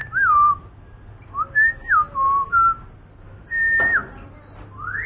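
Caged cucak ranting singing short phrases of clear whistled notes that slide up and down, some held steady and then dropping away, with thin high chirps above them.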